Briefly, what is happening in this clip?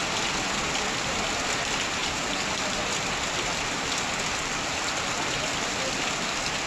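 Heavy rain pouring down on corrugated metal sheeting and leaves, with water running off a roof edge. It makes a steady, dense hiss with scattered sharp drop ticks.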